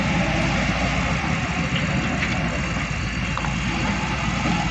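Volvo excavator's diesel engine running steadily as the machine works, with a couple of faint clicks.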